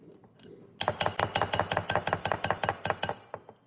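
Metal whisk beating batter in a glass mixing bowl: rapid, even clinking against the glass, about nine strokes a second, starting about a second in and stopping near the end.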